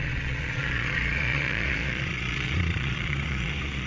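Honda ATV's single-cylinder four-stroke engine running steadily, with a steady hiss over it.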